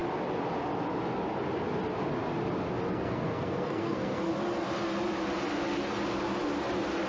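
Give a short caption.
A pack of 410 sprint cars racing on a dirt oval: many 410-cubic-inch V8 engines running hard together in a loud, continuous drone.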